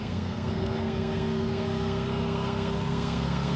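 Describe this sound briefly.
Pickup truck engine running hard under load as it drags a weight-transfer pulling sled, a loud, steady drone held at high revs throughout.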